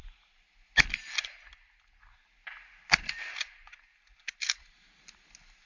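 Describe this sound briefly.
Shotgun firing 00 buckshot.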